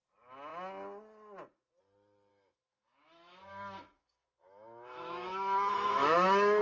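Cattle mooing: three shorter moos, one of them faint, then a long, loud moo in the second half that falls in pitch as it ends.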